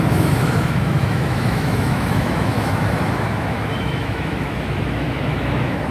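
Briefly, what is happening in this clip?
Urban street traffic: a steady hum of passing vehicles that swells and fades, with a few short faint high tones such as distant horns.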